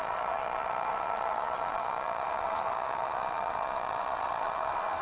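HO scale Conrail diesel locomotives running past: a steady hissing drone with a few faint high whines over it.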